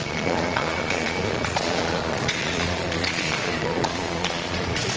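Hands slapping together in a string of high-fives, many sharp slaps one after another, over the chatter of voices in a reverberant hall.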